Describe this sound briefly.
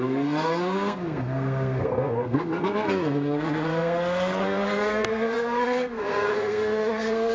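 600 cc motorcycle engine accelerating through the gears.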